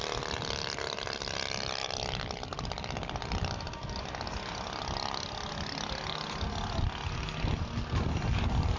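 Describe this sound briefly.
The two-cylinder four-stroke gas engine (Valach Motors VM 120 B2-4T) and propeller of a giant-scale RC Zlin XII model airplane in flight. The engine note rises and falls in pitch throughout as the plane flies past.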